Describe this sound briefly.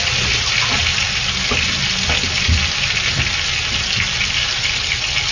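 Two beef steaks searing in hot oil in a frying pan: a steady sizzle with scattered small pops and crackles.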